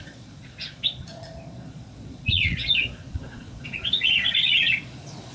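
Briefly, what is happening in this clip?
Caged songbirds chirping in short, repeated bursts of high calls.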